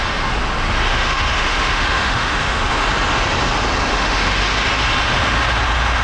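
Car driving on a rain-soaked road: a steady hiss of tyres on wet tarmac over a low road rumble.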